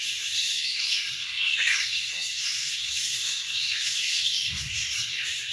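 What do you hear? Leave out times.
A flock of budgerigars chirping and chattering together, a dense, continuous chorus of many overlapping high chirps.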